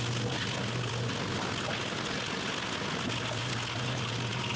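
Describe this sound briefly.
Workshop machinery running with a steady low hum. Wooden stakes clatter and tick as they are handled and stacked.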